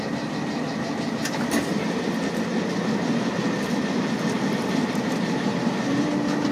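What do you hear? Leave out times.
Plastic plate-making machinery running steadily, with a constant high whine over the hum.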